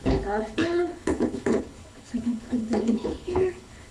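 A young woman's voice making low, wordless vocal sounds, half-mumbled and half-hummed, in short phrases with a held hum about halfway through. A dull thump just after the start and a couple of sharp clicks come from handling near the microphone.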